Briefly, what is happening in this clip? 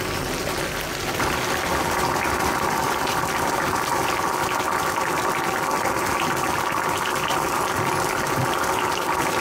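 Thick curry sauce simmering in a frying pan, bubbling and popping.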